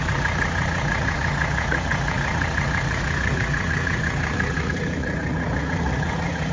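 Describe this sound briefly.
Mercedes-Benz W123 diesel engine idling steadily, heard close from under the car with the air-conditioning compressor engaged, with a steady high-pitched whine running over the diesel idle.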